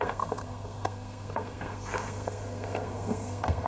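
Light clicks and knocks of a laptop and HDMI cable being handled and connected, a few at a time, with a cluster of knocks near the end as the laptop is set down on the desk. A steady low hum runs underneath.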